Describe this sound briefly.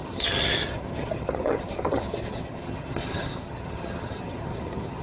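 A small carving knife scraping and cutting into a cantaloupe's rind and flesh: faint scratchy strokes.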